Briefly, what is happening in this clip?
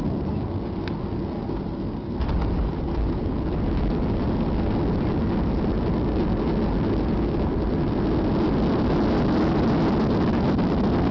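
Cabin noise of a Boeing 737-800 landing: steady engine and airflow noise on short final.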